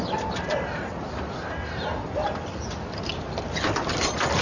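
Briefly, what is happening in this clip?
Footsteps and rustling, with faint bird chirps in the background.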